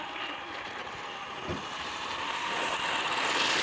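Traxxas Stampede RC monster truck driving across an icy, slushy driveway toward the microphone. Its motor whine and tyre noise swell steadily and are loudest near the end as it reaches the microphone.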